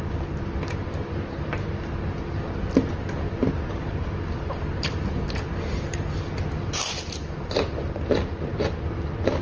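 Close-up eating sounds: a mouthful of rice and dendeng being chewed while fingers scrape and gather food on an enamel plate. Scattered small clicks, and a short hiss about six and a half seconds in, over a steady low hum.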